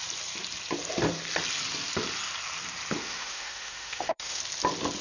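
Marinated chicken pieces sizzling in hot ghee with fried onions in a karahi, a steady hiss, while a wooden spatula stirs them with several short scrapes and knocks against the pan. The chicken is being browned until its colour changes.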